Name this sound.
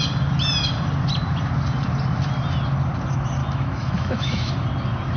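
animal call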